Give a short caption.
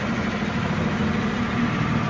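An engine idling steadily: an even, unchanging low drone.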